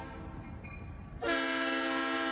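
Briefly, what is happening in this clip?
Norfolk Southern diesel locomotive's air horn sounding for a grade crossing.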